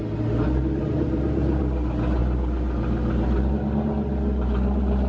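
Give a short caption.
2003 Mustang Cobra's supercharged 4.6-litre V8 running with a steady low exhaust rumble as the car is reversed slowly.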